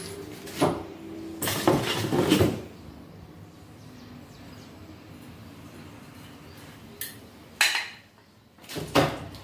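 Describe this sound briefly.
Ceiling fan parts being unpacked from a cardboard box: plastic wrapping rustling, with scattered knocks and clinks of the plastic canopy and metal motor against the box and each other.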